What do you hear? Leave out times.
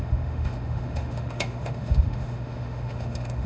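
Scattered light clicks and taps of hands handling a fireplace insert blower, its wire connectors and its sheet-metal housing.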